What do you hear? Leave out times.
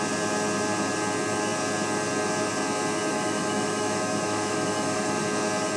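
Jet airliner cabin noise in flight during the climb: the engines and rushing air make a steady, loud drone with several steady whining tones that do not change.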